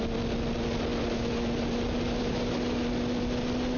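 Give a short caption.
2012 Kawasaki ZX-6R inline-four sportbike engine at track speed.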